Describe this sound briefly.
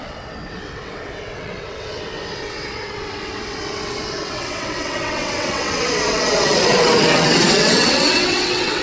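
FMS Super Scorpion RC jet's 90mm electric ducted fan whining in flight as the jet makes two fly-bys.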